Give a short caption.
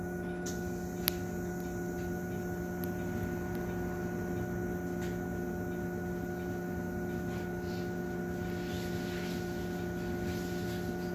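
MAN city bus heard from inside: a steady hum with several fixed tones that holds unchanged throughout, with a few faint clicks and knocks.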